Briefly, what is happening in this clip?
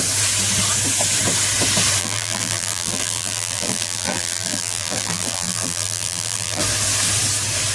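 Raw chicken pieces sizzling in hot oil with fried onions and spices in a nonstick pot, while a spatula stirs them and scrapes the pot with scattered clicks, browning the meat for biryani.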